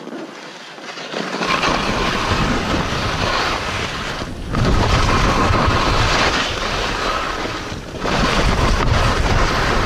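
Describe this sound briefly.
Skis scraping and sliding down a steep snow couloir, with wind rushing on a helmet camera's microphone.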